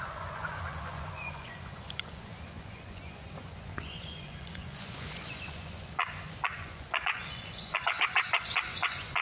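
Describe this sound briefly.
Wild turkey yelping.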